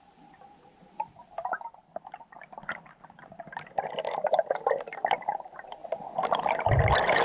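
Underwater bubbling and crackling that grows louder over several seconds, ending in a loud, deep rush of air bubbles for about a second near the end that cuts off suddenly.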